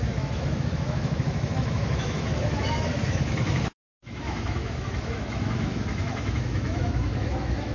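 Outdoor street ambience: a steady low rumble, with a faint murmur of voices and passing traffic. It drops out into complete silence for a moment about three and a half seconds in.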